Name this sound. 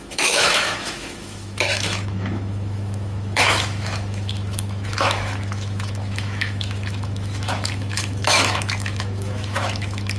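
spoon stirring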